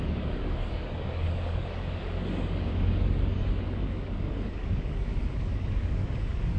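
Wind buffeting the microphone: a steady low rumble with an even hiss above it.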